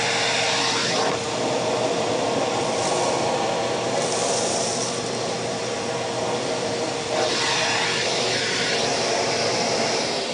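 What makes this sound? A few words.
vacuum cleaner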